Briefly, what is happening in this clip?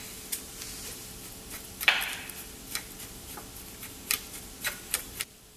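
Wooden spoons scooping dry baking ingredients into a green glass mixing bowl and tapping against it.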